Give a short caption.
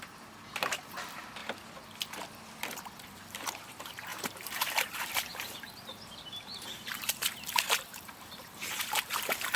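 Water splashing and sloshing in a plastic kiddie pool as a puppy paws and stamps at it with her front feet, in many irregular splashes.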